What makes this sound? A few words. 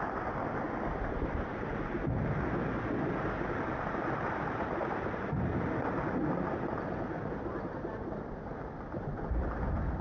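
gunfire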